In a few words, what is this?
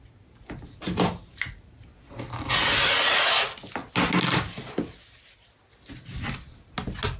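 rotary cutter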